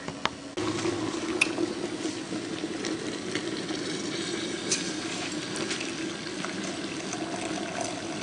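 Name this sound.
pouring water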